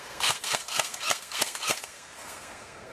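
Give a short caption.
Airsoft guns firing in an exchange: about twenty sharp cracks of single shots at irregular intervals, some in quick pairs and triples.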